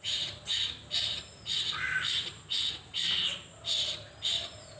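Asian koel fledgling begging to be fed by a myna: a run of harsh, scratchy calls repeated about twice a second. A different, lower call slides down once about two seconds in.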